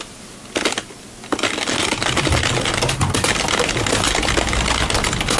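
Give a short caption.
Dense, irregular clicking of keys being typed.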